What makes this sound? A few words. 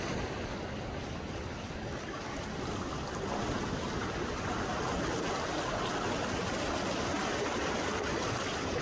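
ocean waves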